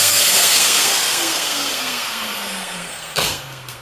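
Workshop dust extractor winding down after being switched off: its motor whine falls steadily in pitch over about three seconds while the rush of air fades. A single sharp click comes near the end.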